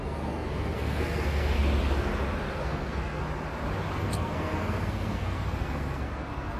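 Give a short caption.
Car driving in road traffic: a low engine hum over road noise that swells and eases several times.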